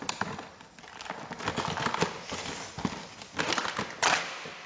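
Irregular clicks, knocks and rustling of a cardboard-and-plastic action-figure pack being handled and opened by hand, with a sharper burst a little after four seconds in.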